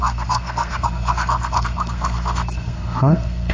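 Scratching the latex coating off a lottery scratch-off ticket, in quick repeated strokes, several a second.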